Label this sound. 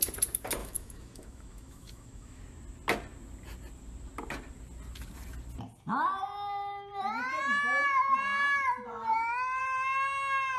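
cat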